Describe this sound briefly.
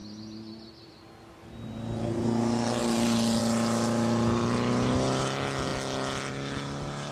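Porsche 911 flat-six engine running at steady revs.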